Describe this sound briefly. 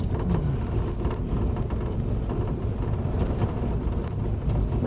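Steady low rumble of a car, heard from inside the cabin, with hands knocking and rubbing against the camera's microphone.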